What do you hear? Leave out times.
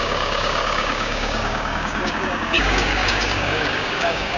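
Several people talking over running vehicle engines, a loud jumbled mix with a low hum underneath.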